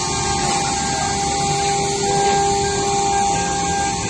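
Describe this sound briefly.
HQD air-cooled spindle of a CNC router running at speed: a steady whine over an even hiss of air.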